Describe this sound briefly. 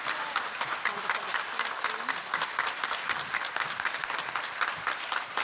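Applause from a small audience.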